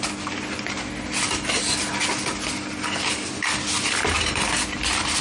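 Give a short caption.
Cardstock being folded and handled by hand: soft paper rustles and crinkles.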